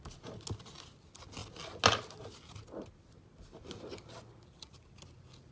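Trading cards being handled and sorted by hand: soft slides and flicks of card stock against card, with one sharper click about two seconds in.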